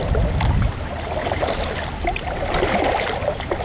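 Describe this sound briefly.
Kayak paddle strokes: the double-bladed paddle dipping and pulling through the river water, splashing and dripping in a steady rhythm, with a couple of low thuds.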